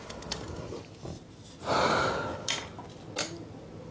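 A heavy sigh about halfway through, then two sharp clicks as the teleprompter's metal frame and glass are handled.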